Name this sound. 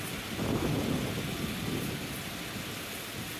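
shotgun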